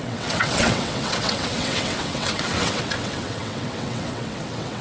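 A few sharp cracks and crackles from broken branches and debris of a fallen tree being handled, the loudest a single crack about half a second in, over steady outdoor background noise.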